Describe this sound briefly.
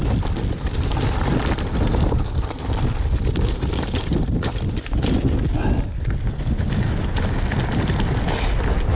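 Cannondale mountain bike clattering and rattling over rocky, uneven ground, with a constant rumble of wind buffeting the handlebar camera's microphone.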